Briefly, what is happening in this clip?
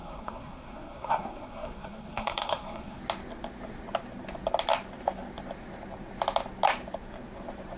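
Irregular light clicks, taps and short rustles of hands handling wires and plastic cable ties against a clear acrylic case.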